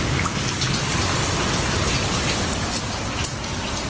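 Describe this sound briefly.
Rain and running water splashing over a flooded concrete floor, a steady wash of water with drips and small splashes throughout and louder surges now and then.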